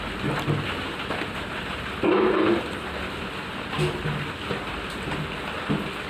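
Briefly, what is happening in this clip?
A handful of clear, high whistled notes over a steady hiss.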